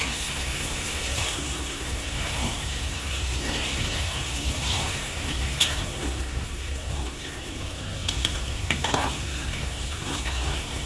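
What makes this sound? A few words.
frying fish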